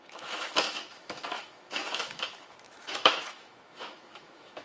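Crinkling and rustling from nitrile-gloved hands handling small kit parts, in a series of short irregular bursts with a sharper click about three seconds in.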